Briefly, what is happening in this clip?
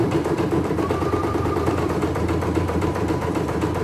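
CNY portable embroidery machine stitching a test design: a steady rapid needle chatter as the hoop carriage steps the fabric under the needle.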